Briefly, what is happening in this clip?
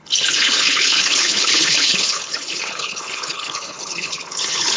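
Soaking water poured out of a plastic bowl into a stainless steel sink, splashing into the drain.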